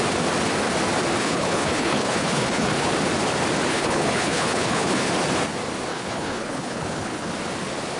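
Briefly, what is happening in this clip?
Rushing whitewater of a river cascading over rocks, a steady loud hiss.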